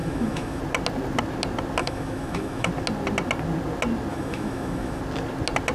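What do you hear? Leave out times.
Budgerigar nibbling fresh chickweed: sharp, irregular clicks of its beak snipping and crunching the leaves and stems, coming in quick little bunches.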